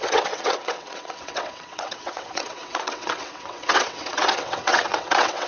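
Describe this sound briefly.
Small radio-controlled Hymer motorhome model driving along, its electric drive and plastic gearbox giving a rapid, rhythmic mechanical clicking.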